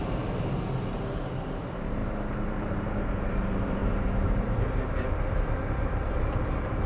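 Car driving along a country road, heard from inside the cabin: a steady low engine and tyre rumble. About one and a half seconds in, the engine hum grows a little louder for a few seconds.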